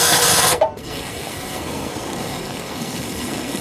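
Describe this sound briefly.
A spray of fluid forced through the outboard's cooling-water passage to clear it: a short burst.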